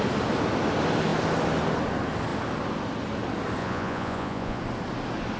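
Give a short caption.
Road traffic.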